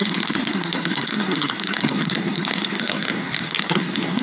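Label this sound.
knife chopping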